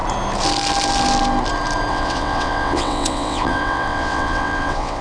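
Kingroon KP3 3D printer's stepper motors whining as the bed and print head travel to a levelling corner: a few steady tones that change pitch in steps, starting about half a second in and stopping near the end.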